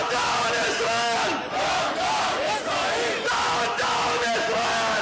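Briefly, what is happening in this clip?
Large crowd of demonstrators shouting slogans together, a loud rhythmic chant that repeats over and over.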